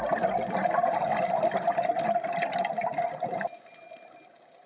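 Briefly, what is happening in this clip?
Underwater sound from a scuba dive.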